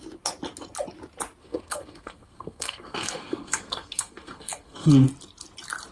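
A person chewing a juicy bite of honeydew melon: wet smacking and crunching clicks, several a second. A short hummed voice sound comes about five seconds in.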